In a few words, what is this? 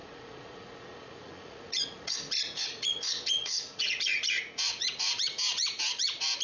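myna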